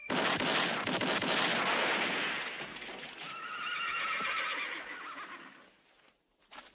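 A quick volley of revolver shots, loud and echoing, comes in suddenly just after the start. It is followed by horses whinnying in alarm for about two seconds. A single short sharp sound comes near the end.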